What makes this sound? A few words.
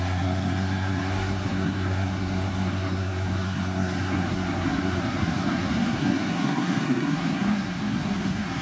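diesel engine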